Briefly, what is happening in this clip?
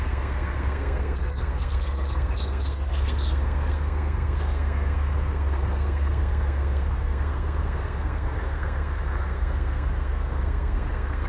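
Japanese wagtail calling.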